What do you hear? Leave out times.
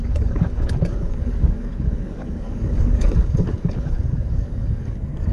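Wind buffeting a helmet-mounted action camera as a mountain bike rolls fast down a dirt and gravel trail.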